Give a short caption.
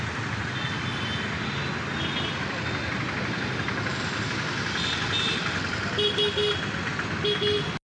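Steady traffic and engine noise while moving along a busy city street.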